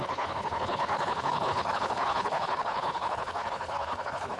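HO scale model steam locomotive and freight cars running past on the layout's track. The wheels and motor make a steady, rapid clattering rumble, loudest a second or two in as the train passes close.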